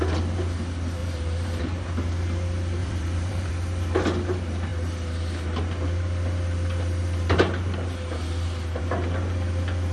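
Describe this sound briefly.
Komatsu PC210 excavator's diesel engine running under load with a steady drone and a steady tone above it, broken by a few sharp knocks as the bucket works the soil.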